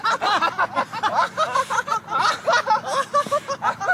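Several people laughing hard together in rapid, unbroken ha-ha bursts, overlapping voices: deliberate laughter-yoga laughter.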